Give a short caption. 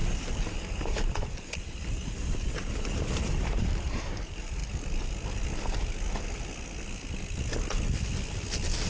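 Mountain bike ridden fast down a dirt trail: a continuous low rumble of air and tyres on dirt, broken by frequent sharp rattles and knocks as the bike goes over bumps.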